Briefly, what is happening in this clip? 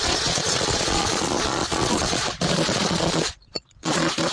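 Chiselling an old concrete-and-brick-rubble foundation: a dense run of sharp chipping strikes with scraping as the crumbly concrete breaks away.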